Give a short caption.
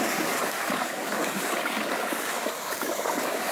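Steady sloshing and churning of water as horses wade across a shallow river.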